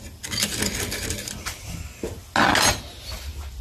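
A steel round chainsaw file being handled in a metal file guide, rubbing faintly against the guide and chain, then a short, louder metallic scrape about two and a half seconds in.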